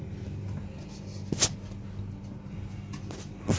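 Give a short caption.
Fingers pressing and spreading a dry semolina and spice coating in a stainless steel plate, with three sharp clicks against the plate.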